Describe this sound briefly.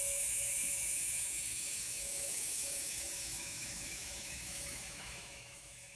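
Air hissing out of a spring-loaded PRV hatch as it relieves air pressure.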